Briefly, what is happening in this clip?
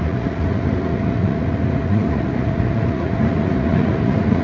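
Passenger train running at speed, heard from inside the carriage: a steady, loud rumble of wheels on rail with a thin constant whine over it, the train passing through a tunnel.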